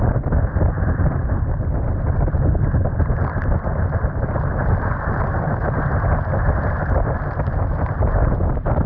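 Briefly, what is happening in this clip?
Storm wind and driving rain on a sailboat: a loud, steady rushing noise with heavy wind buffeting on the microphone.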